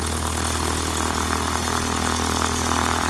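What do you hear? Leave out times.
Cessna 172's piston engine and propeller idling steadily.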